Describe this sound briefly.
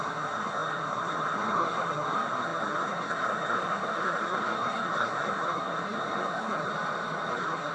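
HO-scale model freight train rolling past: a steady whir of its wheels running on the rails, on old VHS tape with hiss.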